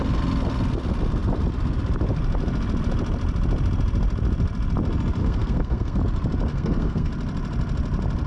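Mercury F 3.5 single-cylinder four-stroke outboard motor running steadily, driving an inflatable PVC boat along the river.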